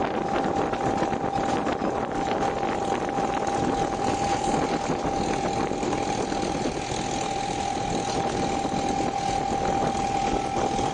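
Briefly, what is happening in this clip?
Narrow-gauge diesel train running, heard from on board: a steady rumble and rush of noise with one steady whine held throughout.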